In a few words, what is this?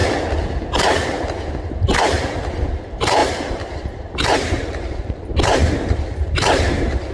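pistol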